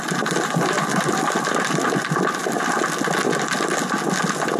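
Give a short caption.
Underwater crackling: a dense, unbroken patter of small clicks from small rocks rolling across the sea floor in the current and tide.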